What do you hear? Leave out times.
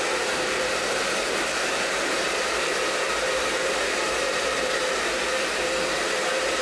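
Handheld electric hair dryer running steadily, a constant rush of air with a steady hum.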